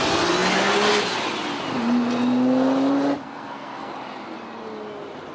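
1989 Nissan Skyline GT-R rally car's twin-turbo straight-six accelerating hard out of a corner. The revs rise, drop at an upshift and rise again. About three seconds in, the sound drops suddenly to a fainter engine note as the car pulls away.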